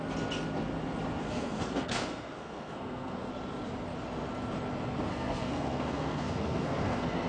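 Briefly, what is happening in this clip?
Electric tram heard from inside, running slowly over the track, with a steady motor hum and whine.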